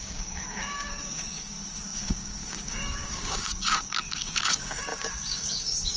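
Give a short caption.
Insects droning steadily at a high pitch.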